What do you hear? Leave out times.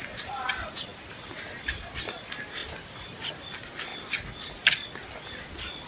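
Night insects chirping: a steady high trill with a regular run of short, evenly spaced chirps.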